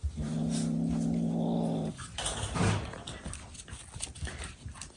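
Black kitten growling at a cat outside its cage: one steady low growl lasting under two seconds, followed by a brief hiss. It is a warning sound from a frightened kitten.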